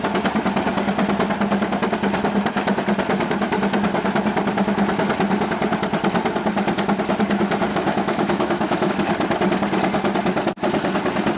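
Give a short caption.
Steam traction engine working under load pulling a plow: its exhaust beats out in a fast, steady chuff over the engine's running clatter.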